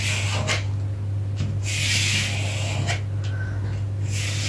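A hand sweeping over the plastic protective film of a diamond-painting canvas, smoothing it to push trapped air out from under it: three soft hissing rubs, each about a second long. A faint steady low hum runs underneath.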